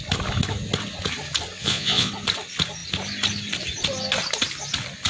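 A stone pestle pounding red chilies and garlic in a coconut-shell bowl: a steady run of knocks, about three or four a second.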